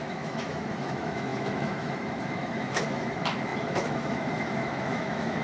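Steady rumble of a propane burner running under a large gumbo pot, with a faint constant hum. Two light ticks come about two and a half seconds in.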